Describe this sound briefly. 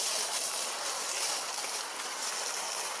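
Steady outdoor background noise, a hiss strongest high up.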